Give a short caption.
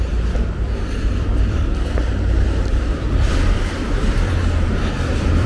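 A bus passes on the street.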